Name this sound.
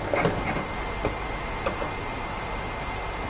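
wooden model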